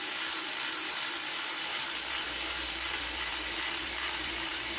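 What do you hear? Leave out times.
Cordless electric ratchet motor running a bolt down on the alternator mount, with a steady whir. It runs in three stretches.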